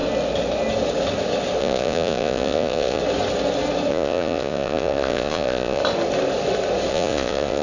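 Rice being stir-fried in a wok: a steady sizzle, with a handful of sharp clinks as the cooking utensil strikes the wok.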